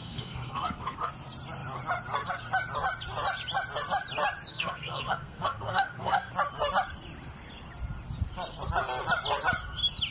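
A family of Canada geese calling: rapid runs of short honks, several a second, from about half a second in until past the middle, then another burst near the end. Thin high goslings' peeps sound over them a little before the middle and again near the end.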